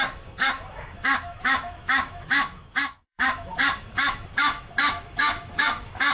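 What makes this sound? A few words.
duck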